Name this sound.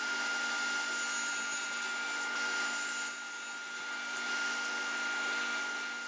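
table saw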